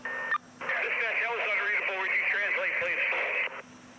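Fire-department radio transmission over a narrow-band speaker: a short key-up burst with a brief steady beep, then about three seconds of garbled voice traffic.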